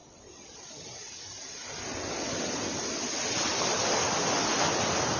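Small sea waves breaking and washing up the beach. The surf is quiet at first, swells about half a second in, is loudest past the middle, and eases off near the end.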